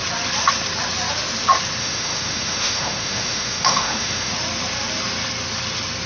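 Sliced bell peppers and onions sizzling steadily in oil in a nonstick skillet as they are stirred with a metal spatula, which clicks against the pan three times, loudest about three and a half seconds in.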